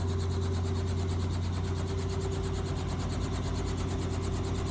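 Robinson R44 helicopter running at idle on the pad: a steady engine hum with a rapid, even beat from the turning rotor blades.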